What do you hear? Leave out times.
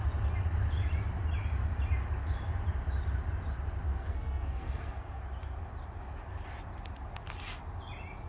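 Low rumble of a departing freight train fading away.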